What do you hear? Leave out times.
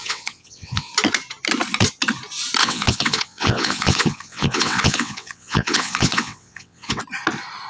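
Canon 747 uklik (pump air rifle) being worked by hand.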